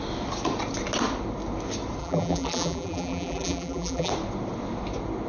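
Magic: The Gathering trading cards handled by hand while being flipped through: about six short, sharp card snaps at uneven intervals.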